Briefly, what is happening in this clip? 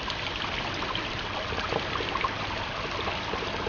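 A small woodland stream trickling and babbling steadily. Scattered sharp clicks and snaps sound over it.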